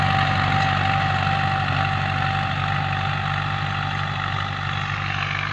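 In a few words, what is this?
tractor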